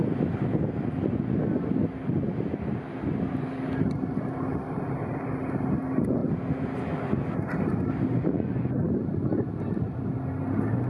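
Steady low rumble of city street traffic, with wind buffeting the microphone.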